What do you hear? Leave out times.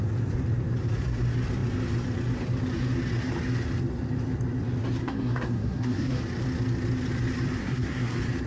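Small electric drive motors and vacuum fan of a homemade robot vacuum car running steadily as it drives itself around the floor.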